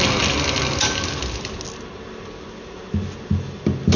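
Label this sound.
metal lathe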